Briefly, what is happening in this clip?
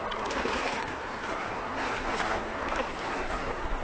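Strong wind gusting against the microphone.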